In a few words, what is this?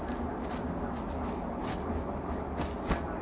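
room tone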